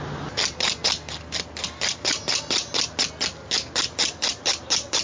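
A knife scraping the charred skin off a roast yam, in quick rasping strokes about four or five a second, starting about half a second in.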